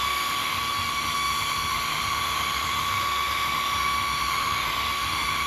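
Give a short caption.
Boeing B-52's eight Pratt & Whitney TF33 turbofan engines running at taxi power: a steady high-pitched whine over an even rush of jet noise.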